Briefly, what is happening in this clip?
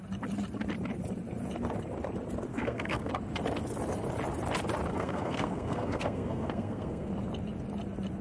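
Electric unicycle riding over cracked asphalt: steady tyre rumble and wind noise, with scattered clicks and rattles and a low hum.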